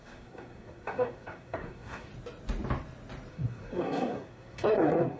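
Kitchen handling sounds: a series of wooden knocks and scrapes as a wooden chopping board is lifted and set down on the worktop, and dishes are handled at the drying rack. A longer clatter comes about three and a half seconds in and a louder one about four and a half seconds in.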